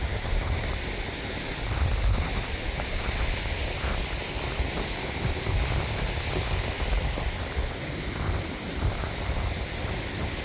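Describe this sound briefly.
Wind buffeting the microphone in uneven gusts, over a steady rushing hiss of a mountain stream running down rocky cascades.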